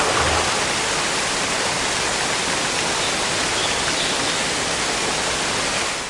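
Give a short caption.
Added nature ambience.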